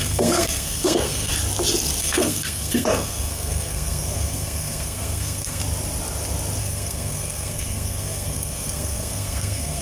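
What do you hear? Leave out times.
A spatula scrapes and knocks against a metal pan as fried chicken pieces in masala are stirred, with a steady sizzle of frying underneath.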